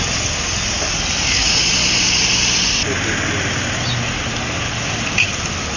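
Steady low outdoor rumble, like wind on the microphone mixed with distant engine noise, with one short sharp click about five seconds in.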